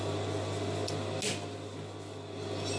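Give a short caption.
Industrial sewing machine running as a seam is stitched through dress fabric.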